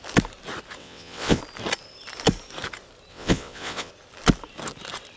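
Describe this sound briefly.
Crunching and crackling of dry plant litter.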